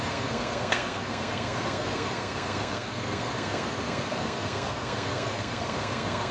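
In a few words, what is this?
background noise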